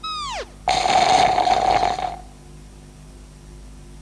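A cat's short meow falling in pitch, followed by about a second and a half of a rasping noise that stops abruptly.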